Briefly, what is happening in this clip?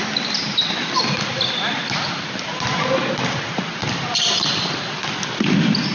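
Basketball bouncing on a hardwood gym floor during play.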